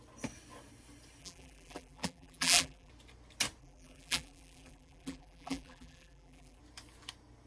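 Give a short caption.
Cordless drill/driver driving in the screws that fasten an RV toilet's base to the floor: several short runs of the drill.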